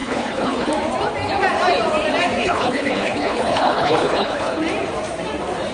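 Many people talking at once: a steady babble of overlapping voices, with no single speaker standing out.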